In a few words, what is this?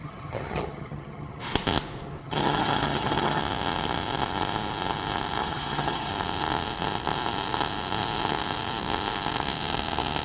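MIG welder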